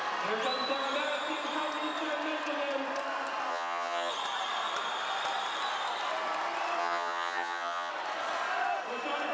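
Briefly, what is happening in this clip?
Spectators cheering and shouting for the swimmers during a backstroke race, a dense crowd of voices in a reverberant indoor pool hall.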